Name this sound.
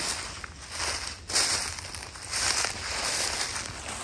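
footsteps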